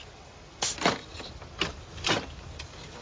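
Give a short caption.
Radio-controlled model car's small electric motor and steering servos whirring in short bursts, with scattered sharp clicks.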